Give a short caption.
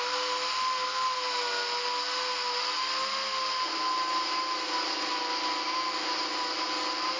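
Air-powered DA (dual-action) sander running against the fuselage of a large RC jet, a steady whine that wavers slightly in pitch over a loud hiss.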